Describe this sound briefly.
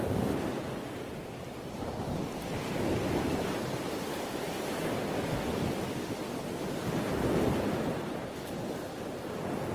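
Sea waves washing in, with wind.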